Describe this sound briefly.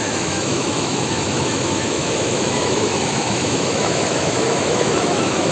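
Mountain waterfall cascading over boulders into a stream: a steady, unbroken rush of falling water.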